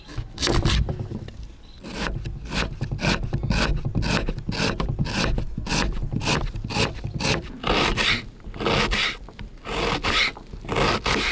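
Kitchen knife slicing and chopping a red onion on a wooden board: a steady run of crisp cuts, about two to three a second.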